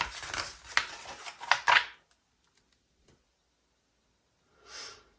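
Paper pages of an instruction booklet being turned and smoothed flat: rustling and sliding for about two and a half seconds, loudest at the end of the turn, then a brief soft swish about five seconds in.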